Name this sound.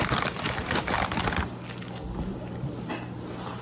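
paper wrapper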